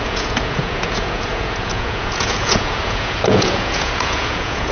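Handling noises of small blue anodized metal parts being moved and set down on a cloth-covered table: light scattered clicks and taps, with one louder knock about three and a half seconds in.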